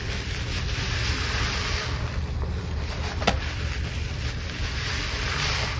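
A soaked sponge squeezed and kneaded by rubber-gloved hands in a basin of thick cleaning-powder suds: wet squelching and sloshing over a steady low rumble, with one sharp click a little past halfway.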